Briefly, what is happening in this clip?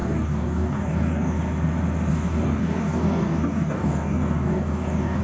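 Tata Hitachi hydraulic excavator running steadily while digging rocky soil, its engine and hydraulics changing note several times as the boom and bucket work.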